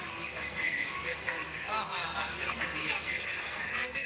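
Voices talking and calling inside a crowded bus, over the steady low rumble of the bus running.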